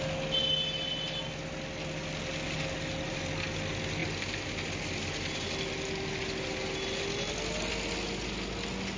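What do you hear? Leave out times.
Diesel engine of an AJAX self-loading concrete mixer running steadily while it discharges concrete, mixed with passing motorbike traffic.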